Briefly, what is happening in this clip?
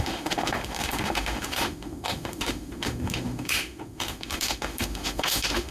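Clear plastic blister packaging and bag crinkling and clicking as hands handle them and pull out the pieces: a quick, irregular run of sharp crackles and taps.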